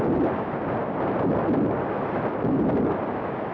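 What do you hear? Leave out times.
ATV ridden at road speed, wind rushing and buffeting over the microphone on top of the engine noise.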